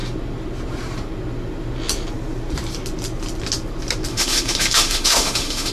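Foil wrapper of a Panini Select basketball card pack crinkling as it is torn open by hand and the cards are slid out. It starts with scattered crackles and is loudest about four and a half to five and a half seconds in.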